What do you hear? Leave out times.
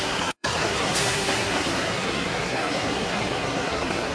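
Loud, steady engine and machinery noise of an airport apron, with no clear pitch.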